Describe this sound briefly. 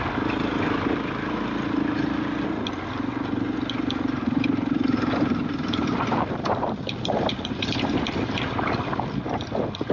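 KTM 500 EXC-F trail bike's single-cylinder four-stroke engine running.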